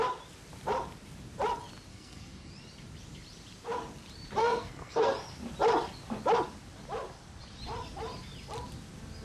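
A dog barking repeatedly: about a dozen short barks, a few early on, then a run of louder ones in the middle that tails off toward the end.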